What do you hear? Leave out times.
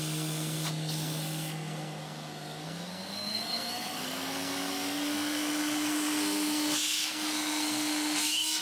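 Hoover Galaxy SC228 1400 W cylinder vacuum cleaner's motor running.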